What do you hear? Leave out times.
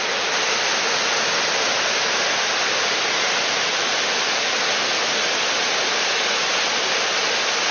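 Waterfall pouring down rock faces: a steady, unbroken rush of falling water.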